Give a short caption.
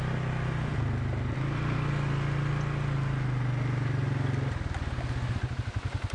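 ATV (quad) engine running as it rides along.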